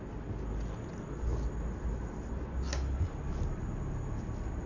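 Steady high-pitched insect trill that breaks off twice for a moment, over a faint low hum. There is a single sharp click about three seconds in.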